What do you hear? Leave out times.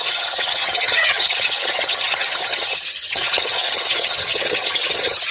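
Kitchen tap running steadily onto boiled vermicelli in a steel bowl, the water splashing as a hand works through the noodles to rinse them.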